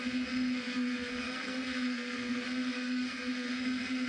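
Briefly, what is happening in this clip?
Countertop blender running continuously on a liquid mix of cashew nuts, water, onion and coconut milk, blending it smooth: a steady motor whine.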